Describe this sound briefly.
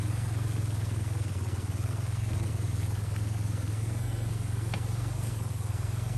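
Polaris Ranger 570 EFI side-by-side's engine running with a steady low drone, under the loud rush of a fast stream over rocks.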